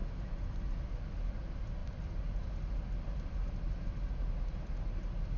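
Car running, a steady low rumble of engine and road noise heard from inside the cabin.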